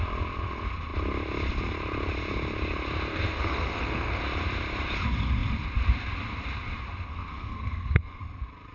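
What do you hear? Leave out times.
Husaberg 450 FE single-cylinder four-stroke enduro engine running on the move, its note rising and falling with the throttle.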